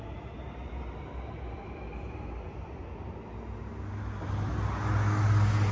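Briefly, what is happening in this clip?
Alstom Metropolis metro train pulling out, its traction motors whining in several tones that rise in steps as it gathers speed.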